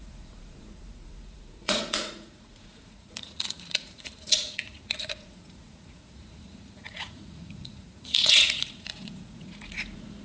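Eggshells being cracked by hand against a glass bowl. Two sharp taps come about one and a half seconds in and a louder cluster of cracks about eight seconds in, with small clicks and crunches of shell being pulled apart in between.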